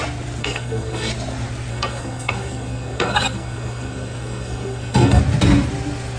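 Wooden spoon scraping and clicking against a nonstick wok as shrimp and vegetables are stir-fried, over a low sizzle. A few louder, heavier knocks come about four and a half seconds in.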